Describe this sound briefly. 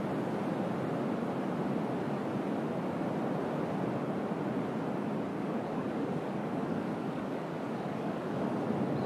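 Recorded ocean surf on a beach, played as an alarm clock's wake-up sound.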